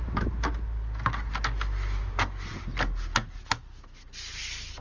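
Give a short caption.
Clicks and knocks of the plastic front cover of a myenergi Zappi EV charger being fitted and pressed into place by hand, over a low rumble.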